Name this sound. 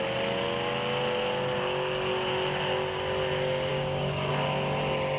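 car engine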